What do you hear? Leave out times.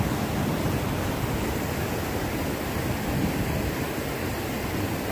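Steady rush of whitewater pouring over and between the rocks of a waterfall, an even roar that does not change.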